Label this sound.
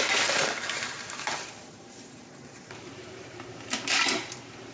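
knife chopping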